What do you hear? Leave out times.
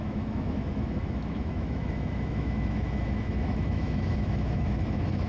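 Double-decker bus running close by, a low engine rumble that grows steadily louder.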